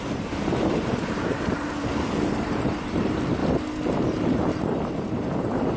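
Wind buffeting the microphone and tyre noise from an e-bike riding at about 20 km/h, with a faint steady hum through the middle from the 250 W rear hub motor pulling around 500 watts.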